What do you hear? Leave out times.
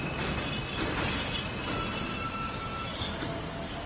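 R160 New York subway train braking into an elevated station, its wheels clattering over the rails with several high squeal tones.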